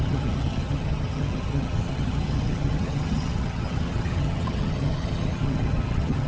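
Steady low rumble of an idling engine, even and unchanging throughout.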